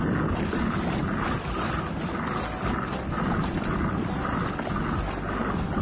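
Wind on the microphone and water washing around a kayak at sea, with a soft swish that repeats about every two-thirds of a second.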